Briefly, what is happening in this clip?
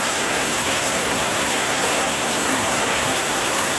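Steady rain: a continuous even hiss with scattered small drop ticks.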